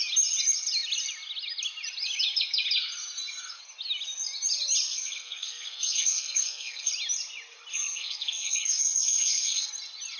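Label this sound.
birds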